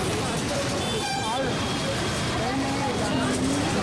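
Busy city street traffic: motorcycles and rickshaws passing, with voices all around. Vehicle horns toot, one of them held for about a second near the end.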